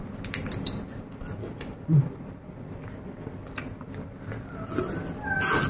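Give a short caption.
Close-miked eating sounds: a few sharp clicks and crackles as a cooked prawn is handled and bitten.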